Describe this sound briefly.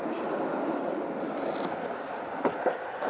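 Longboard wheels rolling over asphalt.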